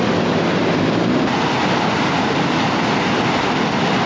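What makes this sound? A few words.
river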